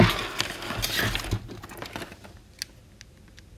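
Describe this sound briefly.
Rustling handling noise.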